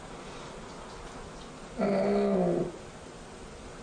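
A quiet room, then about two seconds in a man's short, low hesitation hum ('hmm').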